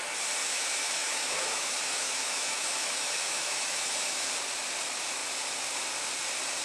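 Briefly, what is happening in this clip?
Bignami M134 automated production machine running: a steady, even hiss of machine noise with a faint hum and no distinct rhythm.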